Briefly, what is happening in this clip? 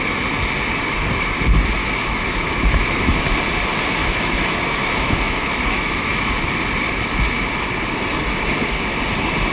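Steady rushing of whitewater rapids.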